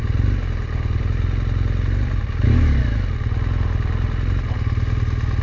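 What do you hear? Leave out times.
BMW R1200 GS flat-twin engine running at low speed as the motorcycle rolls slowly along.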